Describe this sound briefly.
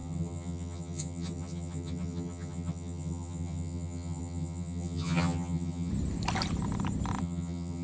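Outdoor ambience: a steady high-pitched insect trill over a low rumble, with a few faint clicks and rustles.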